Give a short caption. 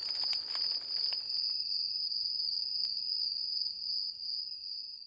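Insects trilling in one steady high, unbroken note.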